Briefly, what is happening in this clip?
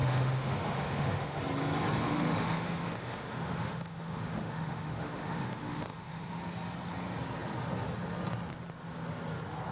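BMW M57 straight-six turbodiesel in a Land Rover, heard from inside the cab while driving: the engine note climbs and drops several times as it pulls through the six-speed gearbox over steady road noise.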